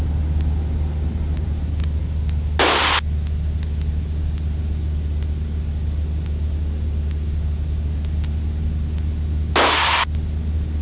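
Cessna 172's engine and propeller droning steadily, heard from inside the cabin, with two short bursts of hiss about two and a half and nine and a half seconds in.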